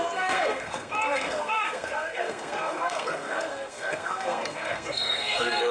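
Spectators' voices: several people talking and calling out over each other, with no clear words, and a short high steady tone near the end.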